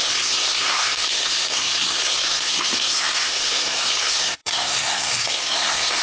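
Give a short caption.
Hilsa fish and eggplant pieces sizzling and crackling as they deep-fry in hot oil in an iron karahi.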